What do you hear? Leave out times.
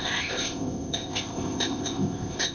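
A small glass cup and kitchenware clinking and tapping against a plastic blender jar and the tabletop: a scattering of light knocks.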